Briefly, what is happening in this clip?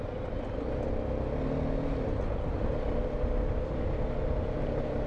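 BMW G310 GS single-cylinder motorcycle running steadily while ridden over a rough gravel track, its engine mixed with steady road and wind noise.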